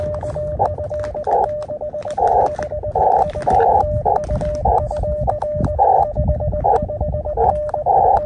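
Morse code (CW) tones around 600 Hz from an Elecraft KX2 QRP transceiver, keyed on and off in an irregular dit-dah rhythm. Bursts of band hiss come through the radio's narrow CW filter, along with scattered clicks.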